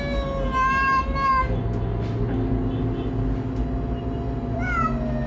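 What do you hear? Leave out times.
A cat's long, drawn-out yowls, two of them, with a low steady growl in between: a defensive warning from one cat to another at close quarters.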